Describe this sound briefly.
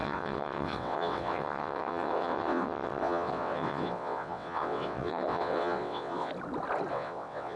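Shallow riffle water rushing and splashing around a kayak's hull as it runs through, with scattered sharp knocks.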